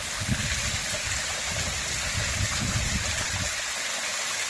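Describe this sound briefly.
Spring water spilling down a rock face in a small roadside waterfall, a steady splashing rush.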